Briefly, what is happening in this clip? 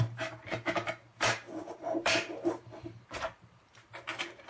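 Remington 870 pump shotgun being put back together by hand: a run of metal clicks and clacks as the barrel is seated in the receiver and the magazine cap and forend are worked.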